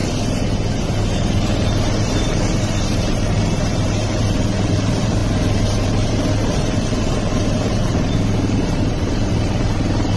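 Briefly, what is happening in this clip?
Army helicopter's engine and rotor heard from inside the cabin: a loud, steady drone with a strong low rotor hum.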